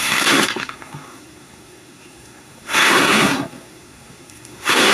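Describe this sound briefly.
A person blowing out a cluster of candles.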